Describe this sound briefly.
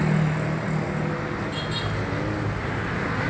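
Street traffic: a steady engine hum and road noise from cars and motorbikes going by.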